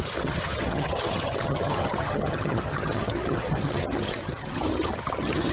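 Muddy floodwater streaming down a street in heavy rain: a steady rush of water and rain with irregular splashes throughout.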